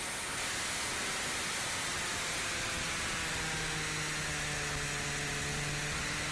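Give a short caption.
Motorcycle ridden at speed through bends: loud, steady wind rush over the microphone. Under it the engine note dips and rises again several times as the rider eases off and accelerates.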